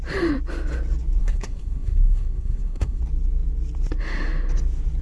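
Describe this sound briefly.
Light clicks and taps of thin plywood 3D-puzzle pieces being handled and pressed together, with a couple of breathy sighs over a steady low hum.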